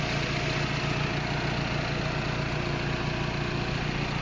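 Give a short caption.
The engine of a 1994 Daihatsu Classy idling steadily with the bonnet open, a smooth, even idle.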